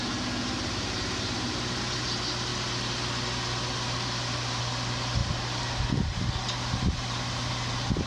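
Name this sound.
mechanical hum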